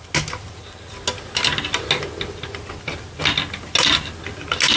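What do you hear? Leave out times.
Hobby sprue clippers snipping a plastic kit panel free from its sprue, with the plastic frame handled between cuts.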